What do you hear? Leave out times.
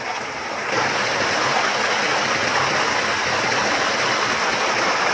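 Shallow water splashing and sloshing, stirred by wading and handling a large fish.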